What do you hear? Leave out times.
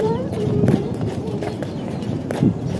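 A young girl's voice with light taps and scuffs, like footsteps on a concrete roof.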